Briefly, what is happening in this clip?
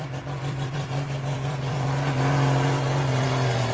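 John Deere super field pulling tractor's diesel engine running flat out under full load as it drags the weight-transfer sled, holding a steady high pitch that climbs a little.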